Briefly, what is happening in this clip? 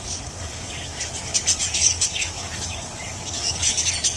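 A flock of small parrots chirping and chattering in rapid high-pitched bursts.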